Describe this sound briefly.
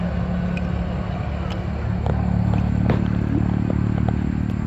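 A motor engine running steadily with a low hum.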